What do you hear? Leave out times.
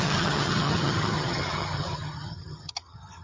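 A motor vehicle's engine passing close by.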